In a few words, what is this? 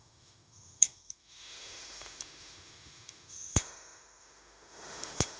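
lighter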